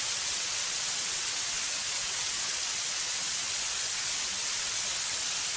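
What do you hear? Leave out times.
Waterfall and stream water rushing over rocks: a steady, loud hiss, strongest in the high end, unchanging throughout.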